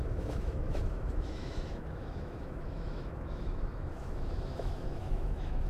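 Wind buffeting the microphone as a steady low rumble, with a few faint clicks.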